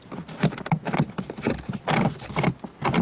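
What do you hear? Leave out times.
Pleated cabin pollen filter being pulled by hand out of its plastic housing slot behind a car dashboard.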